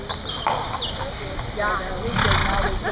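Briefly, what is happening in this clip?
Indistinct voices of people talking at a distance.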